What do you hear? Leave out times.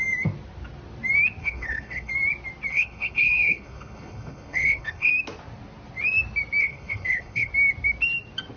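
Lutino cockatiel singing: a long run of short whistled phrases that glide up and down, one after another with brief pauses.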